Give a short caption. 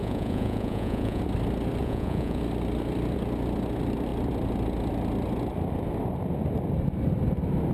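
Go-kart engine running at speed under the driver, its note rising and falling with the throttle through the corners.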